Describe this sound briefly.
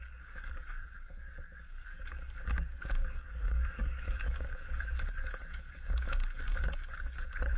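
A Scott Gambler downhill mountain bike descending a rough dirt trail, heard from a helmet-mounted camera. There is a constant rough rumble from the tyres and the bumps, a steady higher whirr, and frequent sharp knocks and clatter as the bike hits the uneven ground.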